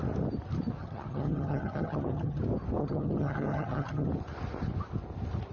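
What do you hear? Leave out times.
Footsteps at a walking pace on a dry-leaf-covered dirt path, with leaf rustle and steady movement noise.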